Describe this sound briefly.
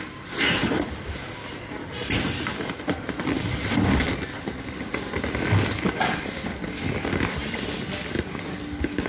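Handling of an inflated vinyl kiddie pool: scattered light knocks and rubs.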